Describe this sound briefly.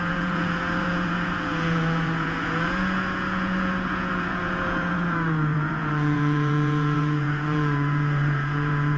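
Twin brushless electric motors and propellers of a radio-controlled Great Planes Catalina PBY, heard up close from on board, whining steadily as two tones at slightly different pitches.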